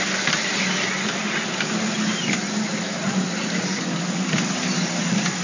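Miniature amusement-park train running, heard from one of its passenger cars: a steady low motor drone with a few faint clicks.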